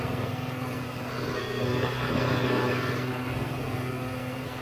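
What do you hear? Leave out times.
A vintage Ski-Doo Olympic's two-stroke twin engine runs steadily under way.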